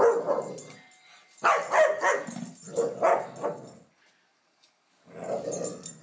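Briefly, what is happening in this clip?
Dog barking and growling in play, excited at a lampshade, in about five bursts with short gaps between them.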